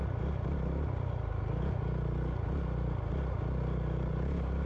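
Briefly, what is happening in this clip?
A vehicle engine running steadily.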